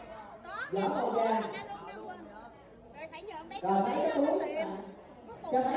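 Speech only: people talking in conversation, with short pauses between turns.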